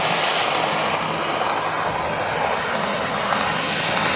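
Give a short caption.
Greenmax Kintetsu 12410 series N-gauge model train running on plastic track.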